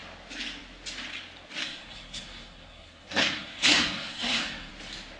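Footsteps inside a concrete bunker, a string of short knocks about one to two a second, with a few louder thuds about three to four seconds in.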